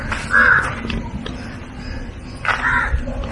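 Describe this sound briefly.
A crow cawing several times in short, harsh calls.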